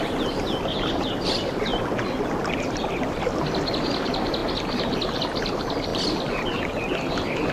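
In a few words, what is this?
ocean waves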